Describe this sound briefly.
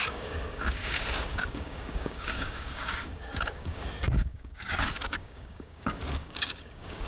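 Digging and scraping by hand through loose ash, cinders and clay rubble in an old privy pit: irregular crunching scrapes.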